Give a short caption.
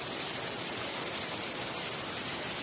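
Small waterfall cascading over rocks into a stream pool.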